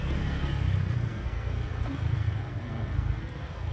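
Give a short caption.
A motor vehicle driving: steady engine rumble and road noise, with a few faint knocks.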